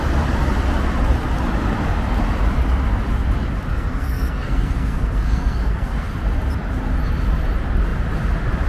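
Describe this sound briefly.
Roadside traffic ambience: a steady low rumble.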